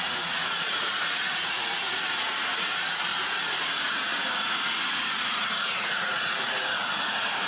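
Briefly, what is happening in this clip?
Canister vacuum cleaner running steadily while its floor nozzle is pushed over a gritty mat, the motor's pitch wavering as the nozzle moves, with crackling and rattling of grit and debris being sucked up the hose.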